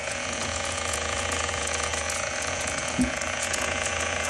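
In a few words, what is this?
electric motor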